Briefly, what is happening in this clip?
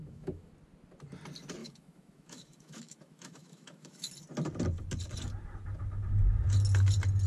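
Keys jangling in short clinking bursts.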